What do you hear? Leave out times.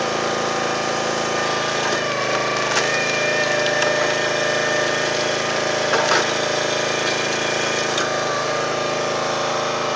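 Small engine of a log splitter running steadily at constant speed, its pitch dipping briefly a few times.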